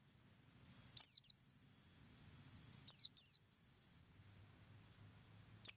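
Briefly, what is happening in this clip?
White-eye (pleci buxtoni) giving its double call.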